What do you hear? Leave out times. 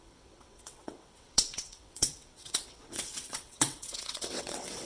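A headset's retail box being opened by hand: a few sharp snaps and clicks.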